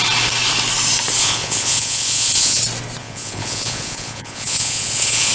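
Paper towel scrubbed hard over a hose fitting, a rough hiss in two long stretches with a short lull about halfway through, over a steady low hum.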